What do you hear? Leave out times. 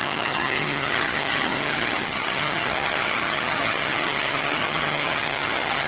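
Steel roller coaster train running along its track, a steady rattling rumble of wheels on rails, with fairground crowd voices mixed in.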